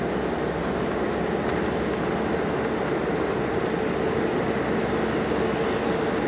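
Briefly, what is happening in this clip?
Road and engine noise heard from inside a moving motor vehicle's cabin: a steady rush of tyres and wind with a faint whine that rises slowly.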